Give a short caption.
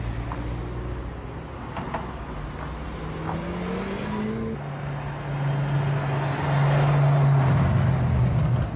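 Supercar engines heard in a string of short clips.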